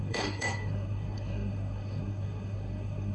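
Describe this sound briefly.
A steady low hum, with a few light clinks of a ceramic plate against a glass baking dish as grated cheese is sprinkled.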